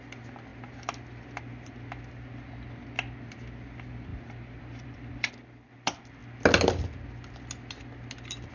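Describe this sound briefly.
Scattered light metallic clicks and clinks as a nut driver and a steel pinball drop-target assembly are handled while the nuts holding its coil are taken off.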